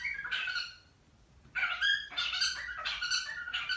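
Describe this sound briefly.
Cockatiels calling.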